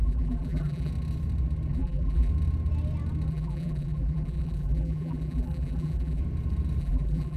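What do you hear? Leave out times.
Engine drone of a passenger ferry underway, heard inside its cabin: a steady low rumble with a constant thin whine above it.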